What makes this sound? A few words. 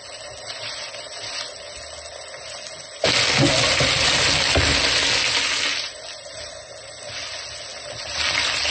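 frying fish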